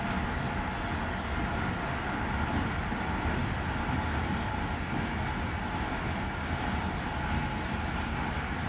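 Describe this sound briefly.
Passenger train running along the track, heard from inside its rear cab: a steady rumble and hiss of wheels on rail, with a faint steady whine.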